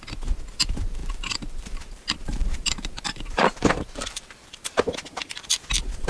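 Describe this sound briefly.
Steel wheel studs being fitted back into the holes of a Massey Ferguson 35 rear halfshaft hub flange, making irregular metallic clicks and clinks.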